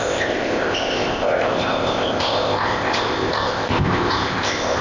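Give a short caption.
Table tennis balls clicking off paddles and tables in a large, echoing sports hall, with many scattered clicks from this and nearby tables, over a murmur of background voices.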